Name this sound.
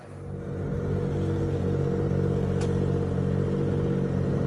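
snowmobile engine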